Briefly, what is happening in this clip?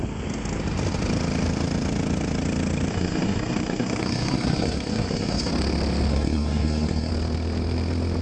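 Single-cylinder Briggs & Stratton LO206 four-stroke kart engine under racing throttle, its pitch climbing and dropping several times as it accelerates and slows through corners, with a steady hiss over it.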